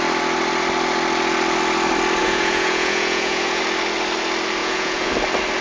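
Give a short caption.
A Mitsubishi Shakti tractor's diesel engine runs steadily while driving a generator through its PTO shaft.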